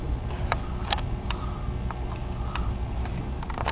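A handful of sharp, irregular clicks and taps, the camera being handled inside a vehicle, over a steady low rumble of the vehicle's cabin.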